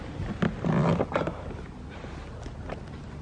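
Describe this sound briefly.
Getting out of a 2019 Jeep Compass Trailhawk: clicks, knocks and rustling as the driver's door is opened and she climbs out.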